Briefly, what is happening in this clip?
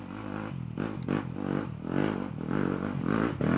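Trail motorcycle engines.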